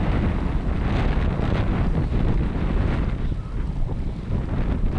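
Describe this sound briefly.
Wind buffeting the microphone of a camera on a moving bicycle: a steady low rumbling noise with brief louder gusts throughout.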